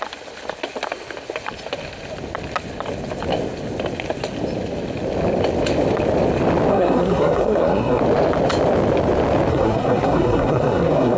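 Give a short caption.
Mountain bike ridden along a leaf-covered dirt singletrack: a steady rushing noise of tyres rolling over dry leaves and wind on the microphone, with frequent knocks and rattles from the bike over bumps.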